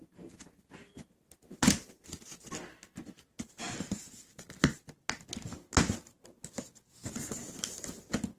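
A cardboard shoe box being opened by hand: fingers scraping and prying at the edges of the lid, with irregular clicks, taps and short tearing, crinkling rustles. A sharp snap about one and a half seconds in is the loudest sound.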